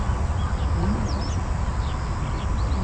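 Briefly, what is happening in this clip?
Outdoor wetland ambience: a steady low rumble with many short, high bird chirps scattered throughout.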